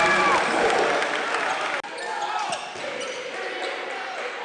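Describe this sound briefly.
Basketball game sound in a gym hall: a ball bouncing on the court under a crowd's shouting and chatter.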